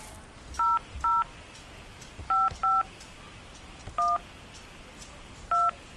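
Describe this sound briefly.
Telephone keypad touch-tones (DTMF): eight short two-tone beeps at uneven intervals as the eight-digit date 02012006 is keyed into an automated phone menu.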